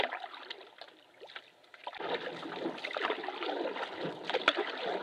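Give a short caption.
Canoe paddling: irregular paddle strokes splashing and trickling in the water.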